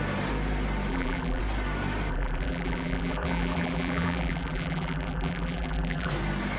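Compact tractor's engine running at a steady speed as it drives over gravel inside a metal barn.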